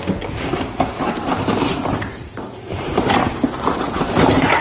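Cardboard rustling and scraping with scattered knocks as hands dig into a small inner carton and lift out a plastic gas-lift piston cover, louder handling a few times near the end. A low steady drone from a lawn mower runs underneath.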